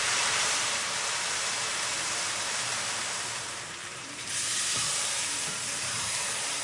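Pot of moksi alesi (rice, chicken, beans and spices, with coconut milk and bean cooking water just added) hissing and sizzling on the stove. The hiss dies down for a moment about three and a half seconds in, then comes back.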